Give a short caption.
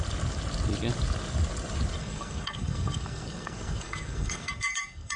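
Scattered light clinks and taps of a spice container and spatula against a cooking pot as ground garam masala is shaken in, over a low, steady rumble.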